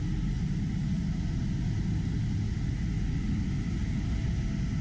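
Steady jet engine noise on an airfield flight line: an even, loud rush with a faint high whine and no change in pitch.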